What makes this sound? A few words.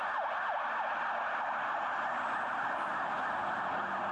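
siren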